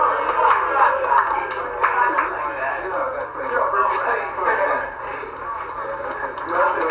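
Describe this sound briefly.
Indistinct, muffled voices with no clear words, heard through a narrow-band old film soundtrack.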